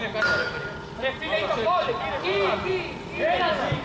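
Players' voices calling and shouting across the pitch, with a short sharp tone about half a second in.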